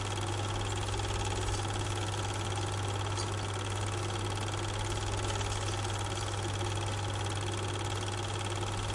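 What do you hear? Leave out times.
A steady, unchanging mechanical hum with hiss, like a machine or engine idling.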